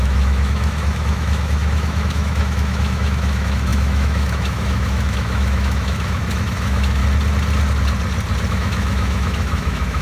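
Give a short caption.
Newly built Ford flathead V8 in a 1930 Ford Model A roadster, running at low, steady revs on its first run as the car creeps along, a deep rumble.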